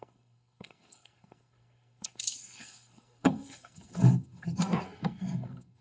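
A few light clicks, then from about two seconds in, rustling followed by a run of clinks, clunks and thumps as someone climbs into the cab of a 1948 Chevrolet and sets a foot on the brake pedal.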